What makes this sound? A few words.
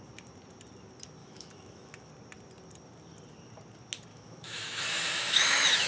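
cordless drill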